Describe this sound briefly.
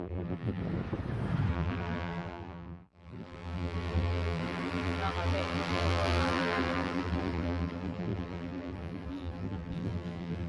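Road traffic, with cars and motor vehicles running past, and wind rushing over a microphone carried on a moving bicycle.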